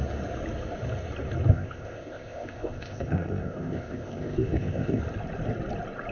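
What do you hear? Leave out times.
Muffled underwater sound recorded through a camera's waterproof housing: a steady low rush of water with gurgling swells from a scuba diver's bubbles.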